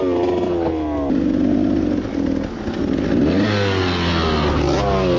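Dirt bike engine revving hard, its pitch climbing and dropping several times as the throttle is opened and closed.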